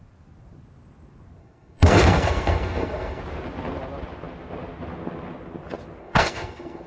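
Maltese daytime aerial firework shells bursting overhead. One very loud bang about one and a half seconds in, its rolling echo dying away over several seconds, then a second sharp bang about four seconds later with a few small cracks around it.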